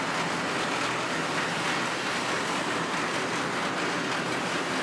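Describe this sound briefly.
Rotary drum compost sieving machine running: its perforated steel drum turning with compost tumbling and sifting through it, a steady mechanical noise.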